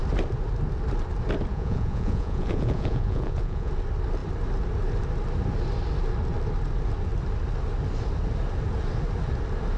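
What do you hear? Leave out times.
A steady rush of wind and road noise on a GoPro Hero 9's microphone, out-front mounted on a road bike that is riding along.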